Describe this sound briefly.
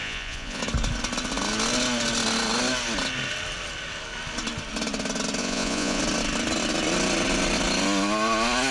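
125cc two-stroke motocross bike's engine revving up and dropping back over and over as the rider works the throttle and gears around the track, with wind noise on the helmet camera.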